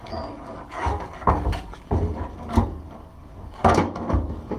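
Irregular scraping, clunking and rattling of an 88-91 Honda Civic fuel pump and sending-unit assembly being worked up out of the gas tank's opening. It is catching on the little clips and wires inside the tank.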